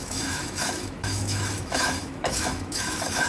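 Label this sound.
sago pearls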